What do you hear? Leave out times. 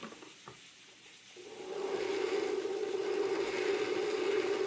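A few knocks as the lid goes onto a glass blender jar.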